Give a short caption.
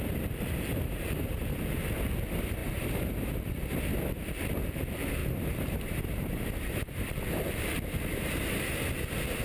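Honda SH300i scooter's single-cylinder engine running under way in town traffic, heard from a handlebar-mounted camera along with wind and road noise.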